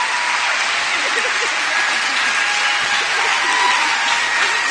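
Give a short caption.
A large audience applauding and cheering, with whoops and shouts from many voices over the clapping.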